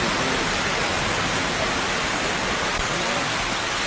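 Steady rushing of a fast-flowing forest stream: an even hiss of water.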